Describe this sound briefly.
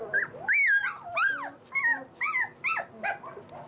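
Three-week-old golden retriever puppies whimpering and yelping in short, high squeals that bend up and down in pitch.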